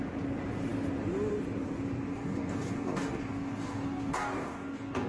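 A steady machine hum over a low rumble, typical of stud welding equipment running. About four seconds in come two sharp cracks, each with a short ringing tail.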